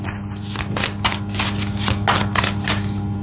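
A deck of tarot cards being shuffled by hand: a run of quick, irregular papery clicks and riffles as the cards are worked to draw a clarifier card.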